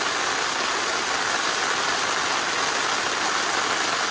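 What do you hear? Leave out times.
Steady rain falling, an even hiss of drops with no single strikes standing out.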